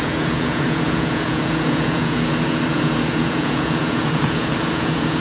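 Steady low hum with an even hiss, typical of aquarium equipment such as an air pump or filter running continuously.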